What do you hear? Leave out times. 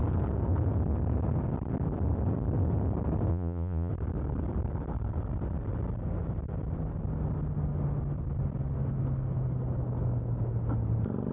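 Yamaha FZ-09's three-cylinder engine and wind rush while riding: the engine note sinks as the bike eases off.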